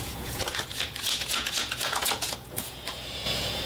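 Tarot deck being shuffled by hand: a quick run of crisp card clicks that thins out in the second half.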